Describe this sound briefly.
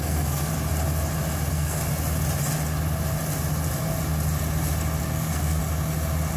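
NSG 930 Deluxe combine harvester running steadily while harvesting: a steady, loud low engine hum with the noise of its belt-driven threshing machinery, heard up close.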